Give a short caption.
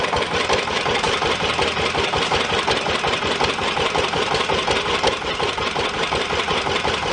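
Antique hit-and-miss stationary gas engines running, a steady fast mechanical clatter that carries on without a break.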